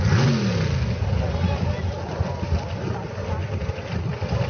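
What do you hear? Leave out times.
Truck engine revving.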